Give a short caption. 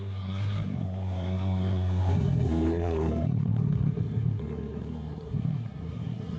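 Trail motorcycle engines working hard up a steep hill climb, the revs rising and falling as the throttle is worked, with several swells as bikes come close.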